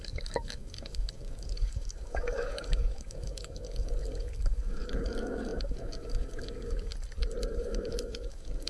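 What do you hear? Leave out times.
Underwater sound picked up by a chest-mounted camera in its waterproof housing while snorkeling: a constant low rumble of moving water with repeated muffled swells of gurgling and sloshing, and scattered small clicks.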